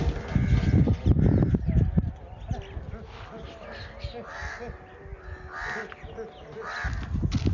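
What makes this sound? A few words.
bird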